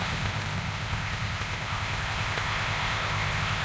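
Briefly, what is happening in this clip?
Tractor engine running steadily under load while pulling a Krone skim plough through stubble.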